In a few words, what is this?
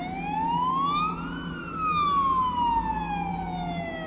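ambulance siren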